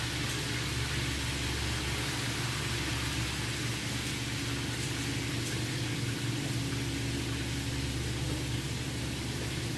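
Fish frying in a wok of hot oil, a steady sizzle, over a steady low mechanical hum.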